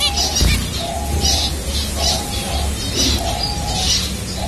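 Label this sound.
zebra finch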